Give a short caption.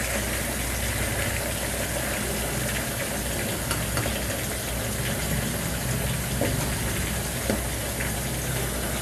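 Coated chicken pieces deep-frying in hot oil in a kadai, a steady bubbling sizzle.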